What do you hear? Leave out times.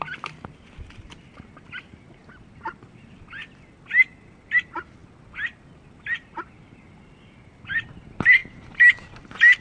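A duck calling.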